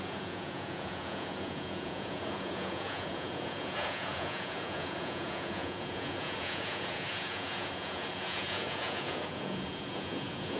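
Pet grooming blower dryer running steadily at full power: a loud rush of air with a thin high whine. It cuts off abruptly about a second before the end.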